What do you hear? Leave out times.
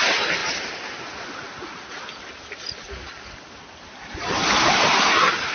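Small sea waves breaking on a sandy shore.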